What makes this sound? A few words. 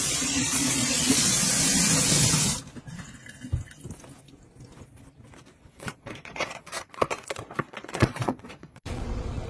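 water tap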